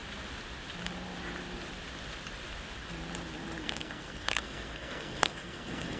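Cats chewing raw fish close up: a steady wet crackling of chewing, with sharp crunches of fish bone, a cluster about four seconds in and a louder one a second later.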